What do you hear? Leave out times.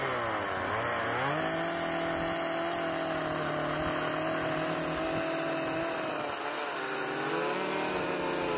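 Two-stroke chainsaw carving a wooden sculpture.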